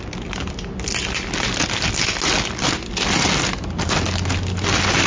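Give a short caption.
Thin clear plastic bag crinkling and rustling almost without pause as it is handled and pulled open around a camera body, with a label being peeled from it. A few sharp, louder noises stand out.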